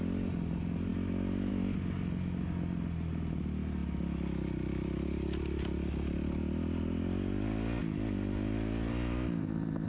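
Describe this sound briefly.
Yamaha YZ250F dirt bike's single-cylinder four-stroke engine, close to the rider, under way with the throttle opening and closing so the engine note climbs and falls over and over.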